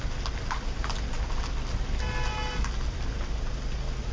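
Low, steady rumble of vehicle engines in slow traffic, with a single horn toot lasting about half a second a little after two seconds in.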